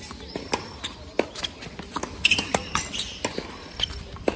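Tennis rally on a hard court: sharp pops of racket strings striking the ball and ball bounces, with scuffing footsteps in between. One hit comes right at the start and the opponent's return near the end.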